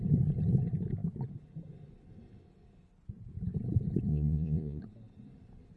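Underwater, a scuba diver's exhaled breath bubbles out in low bubbling bursts of about two seconds each, one at the start and another about three seconds in, with quieter inhalations between.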